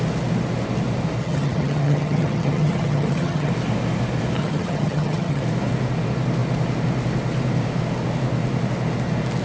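A steady low mechanical hum, even in level, with a faint thin high whine above it.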